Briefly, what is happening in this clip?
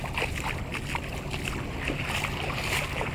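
Water trickling and lapping among shoreline rocks, with many small clicks over a low steady hum.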